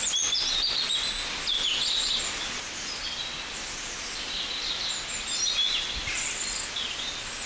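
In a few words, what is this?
birds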